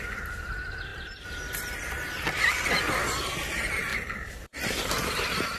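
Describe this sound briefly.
Electric motor and drivetrain of an Axial Wraith radio-controlled rock crawler whining as it drives over dirt and stones, the pitch rising and falling with the throttle.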